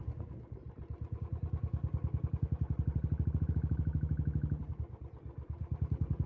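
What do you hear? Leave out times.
A vehicle engine running close by, repeatedly revving up and easing off, as when pulling away and changing gear.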